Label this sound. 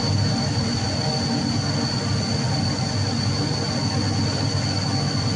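locomotive horn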